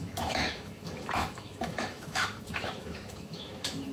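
Marinated chicken and its sauce being stirred together in a pan: soft, wet squelches at irregular moments, about half a dozen in all.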